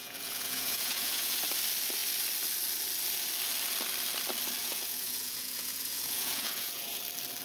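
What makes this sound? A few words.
vacuum cleaner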